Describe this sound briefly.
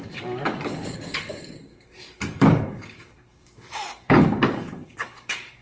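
A few sharp knocks and thumps from handling a pedal boat's canopy frame and straps against the boat.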